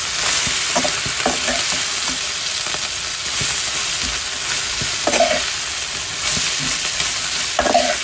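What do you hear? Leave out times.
Grasshoppers and chillies frying in oil in a steel kadai, a steady sizzle.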